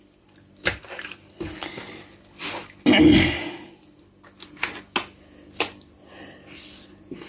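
Scattered light clicks and knocks from handling a steel pot of yogurt-marinated lamb, with one louder short sound about two and a half seconds in, over a faint steady low hum.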